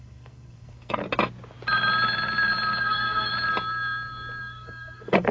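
A telephone bell ringing: one long ring of about two seconds that then fades away. A couple of knocks come just before it, and another sharp knock near the end.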